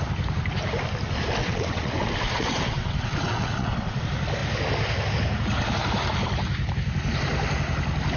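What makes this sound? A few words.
waves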